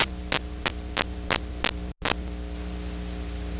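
Videotape playback noise at an edit point: seven short, loud crackles of static about a third of a second apart, over a steady electrical hum. There is a brief dropout to dead silence just after two seconds in.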